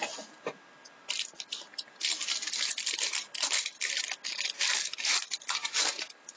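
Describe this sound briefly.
Plastic shrink wrap crinkling and cardboard packaging being handled as a box of trading cards is unwrapped and opened, in irregular bursts with light clicks and taps.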